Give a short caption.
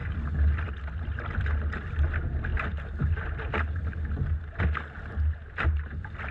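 Wind rumbling on a microphone mounted on a Laser dinghy's foredeck, with water splashing against the hull and frequent irregular sharp slaps.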